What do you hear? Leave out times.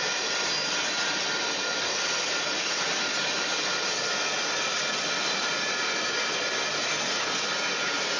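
Union Pacific coal train's coal cars rolling past a grade crossing: a loud, steady noise of steel wheels on the rails and rattling cars, with no breaks.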